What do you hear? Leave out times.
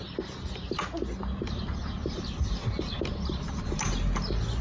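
Marker pen writing on a whiteboard: a string of short, irregular taps and scratches as words are written out.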